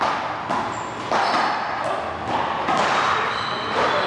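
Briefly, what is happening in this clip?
One-wall paddleball rally.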